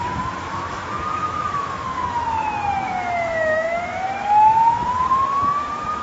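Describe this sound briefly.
Emergency-vehicle siren wailing faintly.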